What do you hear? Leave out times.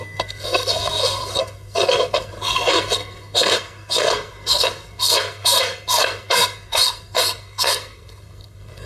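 Threaded metal adapter tube being twisted onto a camera body by hand.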